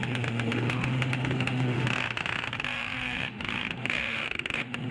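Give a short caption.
Several off-road dirt-bike engines revving hard, their pitch rising and falling over and over as the bikes struggle through deep mud.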